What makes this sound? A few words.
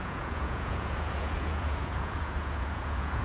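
wind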